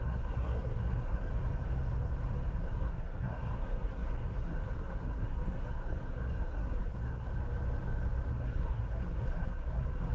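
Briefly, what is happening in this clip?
Semi truck driving on the road: a steady low engine drone and road rumble, with a few constant hums above it.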